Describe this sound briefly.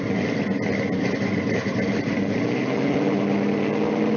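A car engine running steadily and loud.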